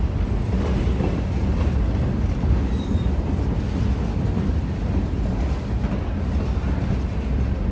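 Freight train cars rolling past, a steady rumble of steel wheels on the rails.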